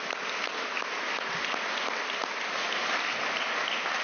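Audience in a large hall applauding. A few sharp, evenly spaced claps, about three a second, stand out over the crowd for the first two and a half seconds.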